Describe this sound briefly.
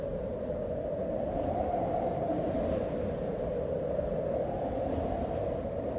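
A continuous drone with a slowly wavering pitch over a low rumble.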